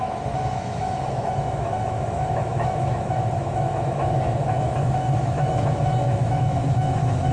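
A Kobe Electric Railway train running: a steady hum over a low rumble that grows gradually louder.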